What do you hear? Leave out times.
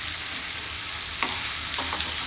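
Onion-tomato masala sizzling in a non-stick kadai as cut button mushrooms are added and stirred in with a plastic spatula. A few sharp knocks come through the sizzle.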